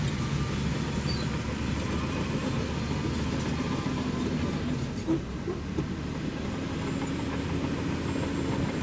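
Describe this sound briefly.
Heavy diesel earthmoving machinery running steadily under load.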